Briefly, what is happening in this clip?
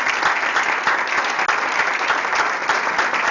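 A small crowd applauding, performers and audience clapping together. It bursts in suddenly and holds steady.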